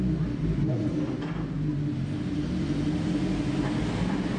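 A motor vehicle's engine running in street traffic: a steady, low drone.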